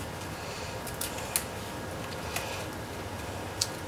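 Cardstock crinkling and ticking faintly as fingers press glued paper tabs together, a few sharp ticks spread through, over a steady low hum.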